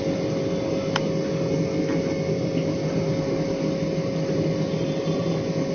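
Steady room hum with a constant mid-pitched tone, and one faint click about a second in.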